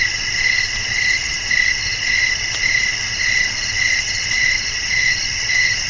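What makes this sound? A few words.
cricket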